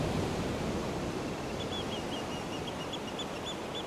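Steady rush of surf-like noise, with a run of quick, high chirps repeating several times a second from about a second in.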